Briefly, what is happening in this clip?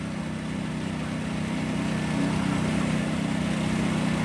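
Small engine of a mini rice harvester running steadily.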